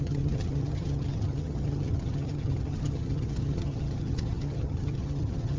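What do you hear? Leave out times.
Steady low road and engine rumble inside a moving car's cabin, with raindrops striking the windshield as many small irregular ticks.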